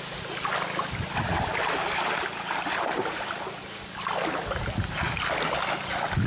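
Legs wading and splashing through shallow river water in an irregular series of sloshes and splashes. Wind rumbles on the microphone near the end.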